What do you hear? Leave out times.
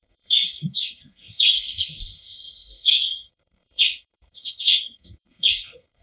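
A small songbird chirping over and over.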